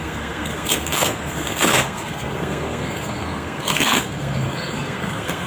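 Plastic parcel mailer crinkling as it is cut open with scissors, in a handful of short bursts.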